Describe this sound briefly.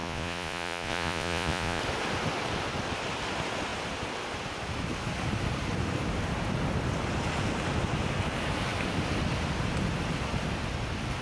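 Ocean surf breaking on a beach.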